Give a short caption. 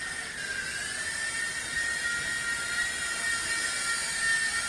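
WL-Toys V911 micro RC helicopter in flight.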